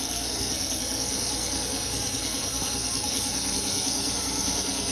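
Steady hum of a running motor, with a hiss over it.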